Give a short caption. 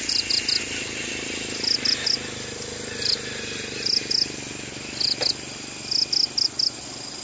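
Insects chirping faintly, cricket-like.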